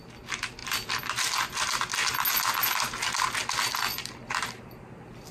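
Jelly beans rattling and clicking against a plastic cup as a puppet's mouth rummages through them. A quick, dense run of clicks lasts about three and a half seconds, followed by a couple of single clicks.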